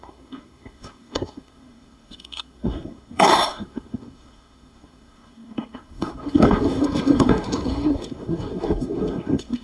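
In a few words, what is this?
dog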